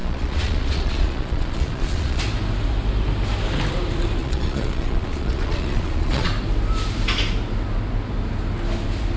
cologne, south, chlodwigplatz, sb bäckerei
soundmap: cologne/ nrw
sb bäckerei am chlodwigplatz, nachmittags
project: social ambiences/ listen to the people - in & outdoor nearfield recordings